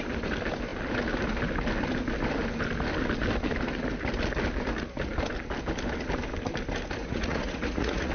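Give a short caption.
Commencal Meta AM enduro mountain bike running fast down a rough dirt trail: a steady rush of tyre and wind noise with constant irregular rattling and clicking of the bike over the rough ground.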